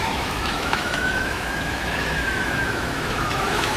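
A faint distant siren: one slow rise and fall in pitch over a few seconds, above low hiss, with a light click about a second in.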